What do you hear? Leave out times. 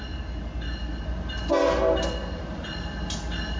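Westbound BNSF manifest freight train approaching.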